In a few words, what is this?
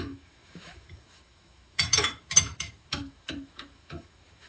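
hand tools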